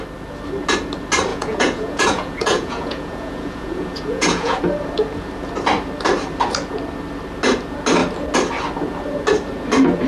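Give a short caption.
Newborn Dogo Argentino puppies suckling: a string of short, wet smacking clicks at irregular spacing, over a faint steady hum.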